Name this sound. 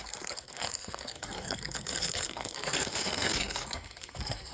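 plastic packaging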